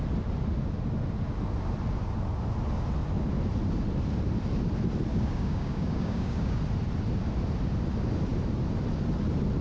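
Steady wind and road noise from a car-mounted action camera's microphone while driving, heaviest in the low end, with no distinct events.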